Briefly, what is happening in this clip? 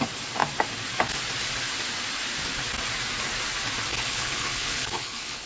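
Beef and cauliflower sizzling as they stir-fry in oil in a nonstick frying pan.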